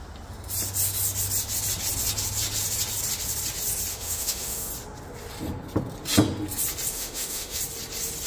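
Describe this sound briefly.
Chainsaw chain being sharpened with a hand file: rapid, repeated rasping strokes of the file across the cutters, with a few short pauses.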